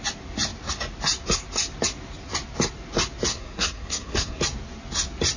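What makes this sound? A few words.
paintbrush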